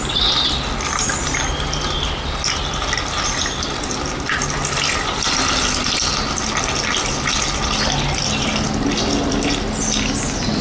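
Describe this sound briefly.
Screenwash fluid pouring steadily from a plastic bottle through a funnel into a car's windscreen washer reservoir.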